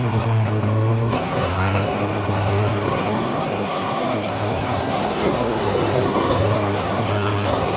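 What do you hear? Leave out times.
Swaraj 744 tractor's diesel engine running hard under heavy load, pulling a fully loaded trolley out of soft ground. The sound runs steadily on with no break.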